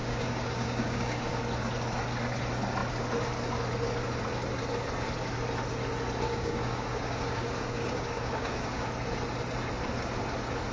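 Steady water noise from a saltwater pond's circulation: water running with a low, even pump hum beneath it.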